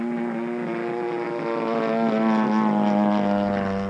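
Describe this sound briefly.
Piston engine of a 116-inch Skywing NG radio-control aerobatic airplane running in flight, a steady drone.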